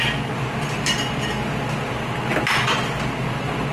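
Metal pots and pans clanking on a steel range, a handful of sharp knocks with brief metallic ringing, the loudest cluster coming about two and a half seconds in, over a steady ventilation hum.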